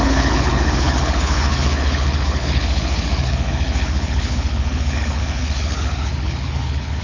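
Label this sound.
freight train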